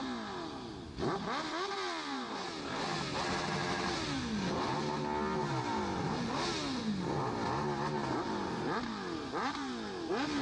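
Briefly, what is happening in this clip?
Several sport motorcycles revving their engines at a standstill, with quick throttle blips rising and falling over and over, often two or more engines at once.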